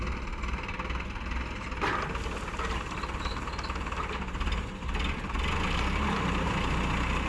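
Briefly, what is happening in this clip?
Sonalika tractor's diesel engine running steadily while working a tractor-mounted post-hole auger.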